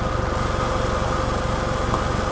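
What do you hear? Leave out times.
A steady low mechanical hum with faint constant whining tones above it, unchanging throughout, broken only by a few faint ticks.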